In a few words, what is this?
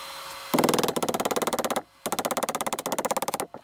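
ratchet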